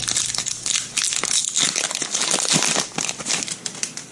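Shiny foil wrapper of a Pokémon booster pack being torn open and crinkled by hand: a dense run of sharp crackles that thins out near the end.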